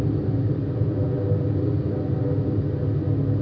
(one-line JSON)
{"title": "Near the hydro-electric dam", "date": "2017-08-25 20:00:00", "description": "Vibrations from nearby the 의암 dam. Due to prolonged heavy rainfall the dam has been opened to allow a large volume of water to flow down the northern Hangang river system.", "latitude": "37.84", "longitude": "127.68", "altitude": "86", "timezone": "Asia/Seoul"}